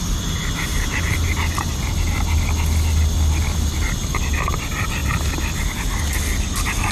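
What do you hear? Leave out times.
A dog eating grass.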